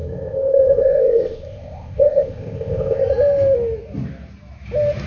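Puter pelung (Barbary dove) cooing in repeated phrases: a short high note, then a long coo that falls slightly in pitch, starting again about every two and a half seconds.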